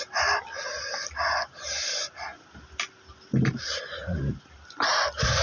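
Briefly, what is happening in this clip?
Chickens clucking in short bursts, mixed with close-up smacking and chewing as rice is eaten by hand.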